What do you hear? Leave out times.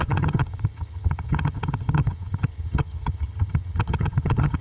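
Handling noise on a body-worn PNJ Cam 23 action camera.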